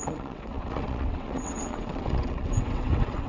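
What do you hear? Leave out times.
Mountain bike descending a loose dirt trail at speed: knobby tyres rumbling and crunching over dirt and gravel, the bike rattling over the bumps, and wind buffeting the microphone.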